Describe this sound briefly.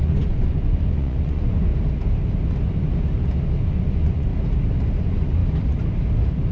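Steady low rumble inside an Airbus A320 cockpit as the airliner rolls down the runway after landing.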